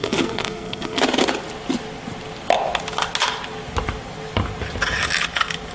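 Small kitchen knife cutting through a raw bell pepper: faint, crisp crunching and tearing as the pepper is halved and its stem and seed core are cut out, with a cluster of crunches near the end.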